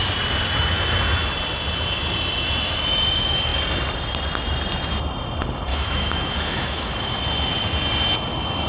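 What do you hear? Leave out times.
FX 52 radio-controlled helicopter in flight.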